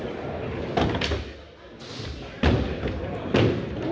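Skateboard wheels rolling on a wooden mini ramp, with hard clacks and thuds of boards landing on the ramp about a second in, around two and a half seconds in, and again near the end.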